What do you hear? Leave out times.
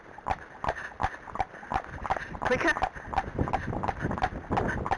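Friesian horse's hooves on a paved lane at a trot.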